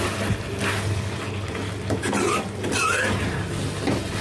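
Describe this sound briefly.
A spatula stirring and scraping chunks of chicken masala around a kadai, with irregular scrapes and knocks against the pan over the sizzle of the curry frying in oil.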